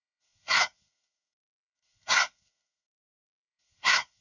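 A person's voice breathing out the phonics sound for the letter h, a short breathy "hh" with no vowel, three times about a second and a half apart.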